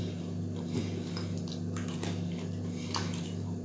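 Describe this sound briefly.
A metal fork clinking and scraping irregularly against a ceramic bowl, with chewing, while french fries are eaten from it. A steady low hum runs underneath.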